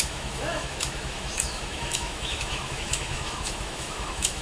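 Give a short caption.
Eating by hand: fingers mixing rice and curry in a steel plate, and chewing, giving a string of irregular sharp clicks and smacks over a low steady hum.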